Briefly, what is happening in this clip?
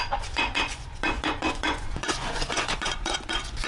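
Bricklaying: a steel trowel scraping and spreading wet cement mortar, with clay bricks set down and pressed into place, giving many short scrapes and clinks.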